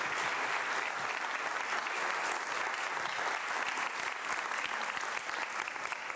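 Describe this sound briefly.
A small seated audience applauding.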